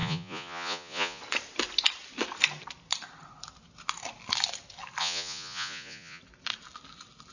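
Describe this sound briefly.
Crunching bites and chewing of a BHC Bburinkle fried chicken drumstick, its crisp seasoned coating crackling in quick clicks, with a couple of brief lulls between bites.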